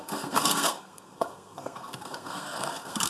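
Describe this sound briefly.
Steel trowel spreading thinset mortar onto a wall, a handful of scraping strokes of varying length.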